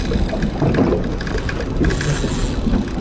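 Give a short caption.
Wind on the microphone and water moving against the hull of a small fishing boat, a steady rough rush with a few faint irregular knocks.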